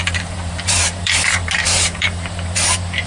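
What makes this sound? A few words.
spray paint can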